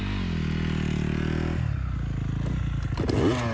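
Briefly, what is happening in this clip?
KTM two-stroke motocross bike's engine, heard close up from on board, revving up and down several times as it is ridden over bumpy ground.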